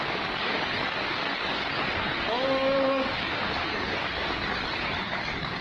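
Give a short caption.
Steady crowd noise filling a sports hall.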